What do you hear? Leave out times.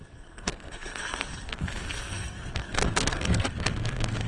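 Wind buffeting the camera microphone as a mountain bike rolls down a wet, muddy track in rain, with frequent rattles and knocks from the bike over rough ground.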